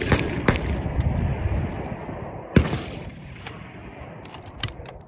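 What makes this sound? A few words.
shotgun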